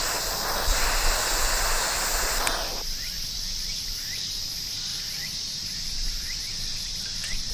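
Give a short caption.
Steady high-pitched insect drone in woodland.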